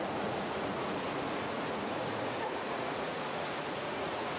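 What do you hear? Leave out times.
Waterfall pouring close by, a loud, steady rush of falling water.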